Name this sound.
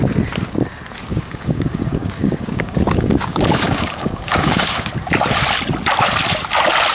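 fish splashing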